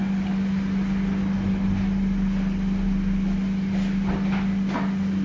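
A steady low hum, with a few faint clicks about three and a half to four and a half seconds in.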